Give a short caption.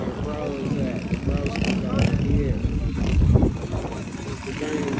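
Small mini bike engines running, with people talking.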